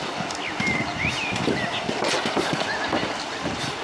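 Montaz Mautino basket lift at its station: irregular clicks and knocks as a group of baskets moves slowly through, the loudest knock about two seconds in. A couple of short squeaky gliding chirps come about a second in.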